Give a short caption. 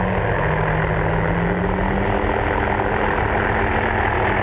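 An engine idling steadily close by, its pitch drifting slightly up and down.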